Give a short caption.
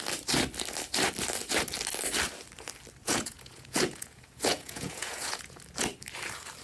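Purple slime with small foam beads being stretched, pressed and squeezed by hand: bursts of wet crackling and popping, with short quiet pauses between handfuls and a few sharper single pops.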